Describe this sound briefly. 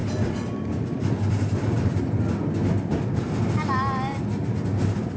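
Double-decker electric tram running along its track, with a steady low hum from the motors, rattling of the car and frequent knocks from the wheels on the rails.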